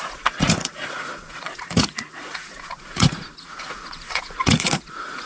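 Shotgun cartridges being handled while swapping No. 7 shot for No. 9: a few sharp clicks and knocks about a second apart.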